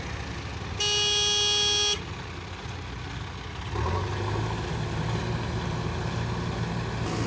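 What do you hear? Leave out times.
Diesel tractor engines working hard in sand.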